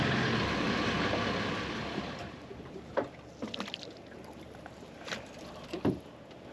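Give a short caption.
Fishing boat's engine running steadily under way.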